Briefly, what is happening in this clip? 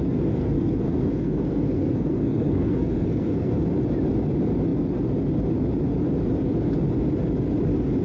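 Steady, low-pitched rushing noise of airflow and jet engines inside the passenger cabin of an Airbus A320neo airliner in flight.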